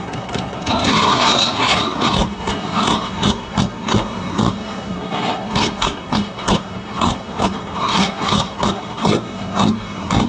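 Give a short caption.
Dump truck's diesel engine running through a rebuilt used muffler and tailpipe.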